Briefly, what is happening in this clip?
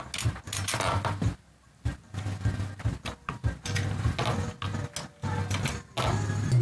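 Irregular metallic clicks, clinks and knocks as a Mollar 12-inch mini chainsaw attachment's bar, chain and handle bolts are handled and tightened by hand.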